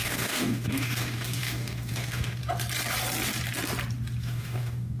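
Gift wrapping paper being torn and crumpled as a present is unwrapped, in two louder spells of rustling, the second about three seconds in, then quieter handling near the end.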